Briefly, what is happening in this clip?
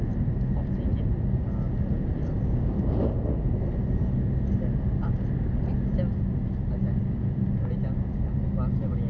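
Steady low rumble of a Shinkansen bullet train running, heard from inside the passenger car.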